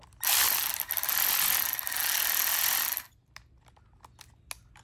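Cordless power ratchet spinning a Blue Point chain-drive wrench, its motor and the wrench's internal chain and gears whirring steadily for about three seconds before stopping. Afterwards a few light clicks and one sharp knock near the end.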